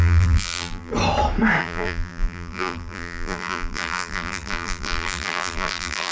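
Pannier bracket, bolt and spacers being worked onto a motorcycle's footrest hanger by hand. There is a sharp knock about half a second in, then a quick, irregular run of light clicking and tapping as the parts are jiggled into line.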